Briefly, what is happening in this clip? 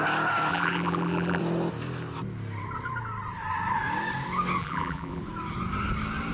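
Subaru Impreza GT's turbocharged flat-four engine revving hard, its pitch rising and falling over and over through gear changes and lifts. The tyres squeal and scrabble in repeated bursts as the car slides sideways through tight corners on dusty tarmac.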